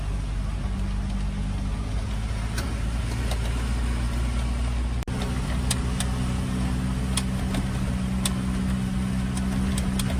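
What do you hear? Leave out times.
Troller 4x4's diesel engine running steadily while driving, heard from inside the cab.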